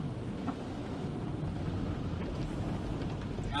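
Automatic car wash spraying water and foam over a vehicle, heard from inside the cabin as a steady rain-like rush over a low rumble.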